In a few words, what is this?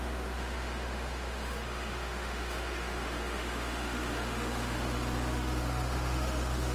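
tractor engine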